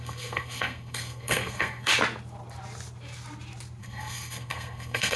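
Plastic slime packet being torn open and crinkled by hand: a few sharp crackles, the loudest about two seconds in, then a quick cluster near the end.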